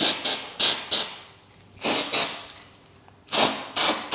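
Aerosol can of parts cleaner spraying in short hissing bursts, about nine in three quick groups, onto a cloth and the metal surface to degrease it.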